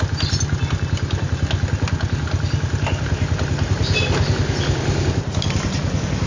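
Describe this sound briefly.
Honda Supra's single-cylinder four-stroke motorcycle engine idling, with a fast, even pulsing beat.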